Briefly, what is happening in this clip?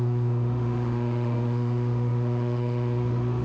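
Polaris RZR 800 side-by-side engine running at a steady high speed while pushing snow with a front-mounted plow.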